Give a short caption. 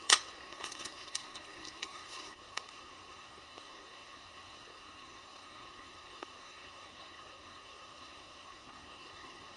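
Machete blade striking and splitting a bamboo stick on a rock.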